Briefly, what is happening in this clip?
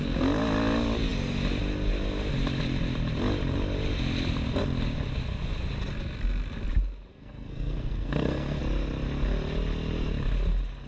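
Dirt bike engine on an enduro course, heard close up from the handlebars, its revs rising and falling as the rider works the throttle and gears.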